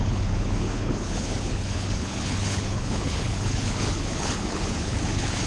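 Water rushing and churning along the hull of a fishing boat under way, with wind buffeting the microphone and the steady low drone of the boat's engine underneath.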